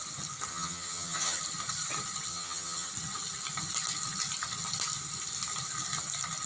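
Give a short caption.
Dried fish frying in hot coconut oil in a metal wok, a steady sizzle, with scattered sharp clicks and scrapes as a metal ladle stirs it against the pan.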